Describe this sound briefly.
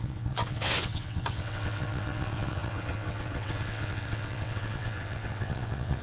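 Snowmobile engine revving up and running loudly and steadily.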